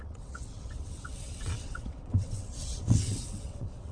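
Inside a car moving slowly over wet pavement: a low engine and road rumble with swells of tyre hiss. Soft ticking about three times a second runs underneath, typical of a turn-signal indicator. Two dull thumps come near the end.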